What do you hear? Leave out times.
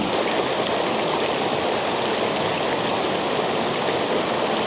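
A small two-chute waterfall rushing steadily into a rocky pool.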